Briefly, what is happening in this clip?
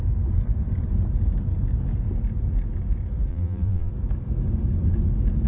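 Steady low rumble of road and engine noise inside a moving car's cabin.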